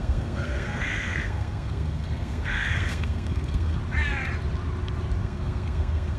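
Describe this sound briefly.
Crows cawing.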